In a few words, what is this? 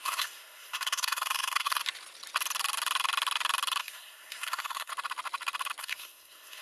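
file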